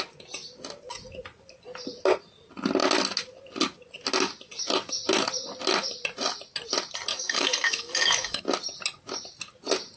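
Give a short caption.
Close-up chewing of dry edible clay chunks.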